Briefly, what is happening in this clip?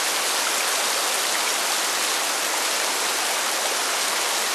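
Steady rain falling on pavement: an even, unbroken hiss of dense drops.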